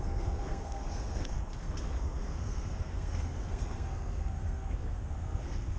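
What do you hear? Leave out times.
Steady low wind rumble on the microphone, with a few faint clicks and rustles from handling at the grassy water's edge.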